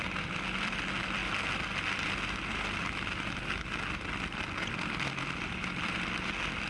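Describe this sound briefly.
Racing kart engine heard from a camera mounted on the kart, running hard at high revs with its pitch wavering as the throttle comes on and off through the corners, under a steady rush of wind on the microphone.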